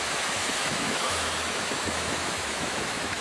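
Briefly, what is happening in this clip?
Rough sea surf breaking and churning in a steady, unbroken rush of water, with wind buffeting the microphone.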